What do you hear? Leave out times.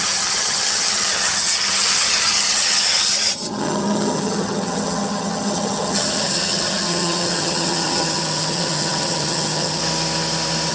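Sullivan 900CH portable air compressor with its Cummins QSL9 six-cylinder diesel running, under a loud steady hiss.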